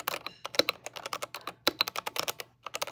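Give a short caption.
Fast typing on a Womier WK61 mechanical keyboard with red linear switches: rapid runs of keystrokes broken by three short pauses. The keys sound surprisingly silent.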